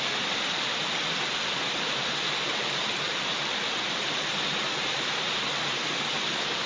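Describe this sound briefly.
Small stream rushing steadily over rocks in a shallow cascade, an even unbroken wash of water noise.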